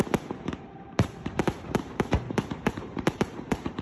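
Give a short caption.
Aerial fireworks shells bursting in rapid succession.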